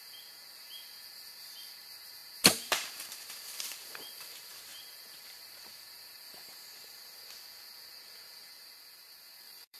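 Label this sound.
bow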